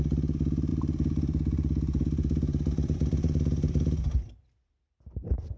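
Yamaha YZ250F's 250 cc four-stroke single-cylinder engine running at a steady idle with a fast, even putter, then cutting out abruptly about four seconds in. A few faint knocks follow near the end.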